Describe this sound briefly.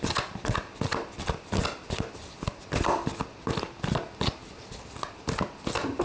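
A tarot deck being shuffled and handled.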